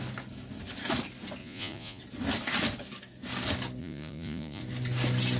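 Items being handled and shifted while rummaging, a few light knocks and rustles over a steady low hum.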